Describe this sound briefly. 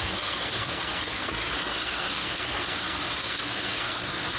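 Steady, loud sizzling of onions frying in hot oil as raw minced chicken goes into the pan.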